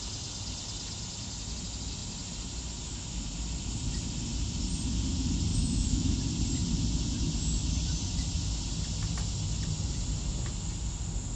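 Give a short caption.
Outdoor ambience: a steady high insect hiss, like crickets.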